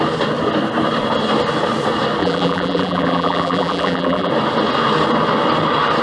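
Steam train hauled by ex-Rahway Valley 2-8-0 No. 15, under way with a steady, continuous running noise and no distinct breaks. It is heard as a 1965 field recording played back from a vinyl record.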